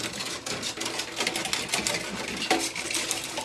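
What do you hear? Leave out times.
Scissors cutting a thin plastic sheet from milk packaging into a round shape: a steady run of small, rapid snips and crinkles.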